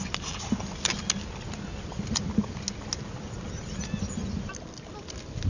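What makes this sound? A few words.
knocks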